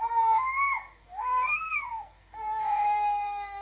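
An infant crying: three high wails, the first two rising and falling, the last one long and held steady.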